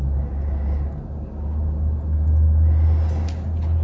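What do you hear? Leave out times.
A low, uneven rumble throughout, with a few faint clicks.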